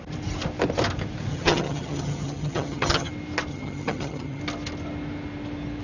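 Scattered clicks and knocks as a pilot climbs a stepladder and settles into a Harrier jet's open cockpit, over a steady hum that starts just after the beginning.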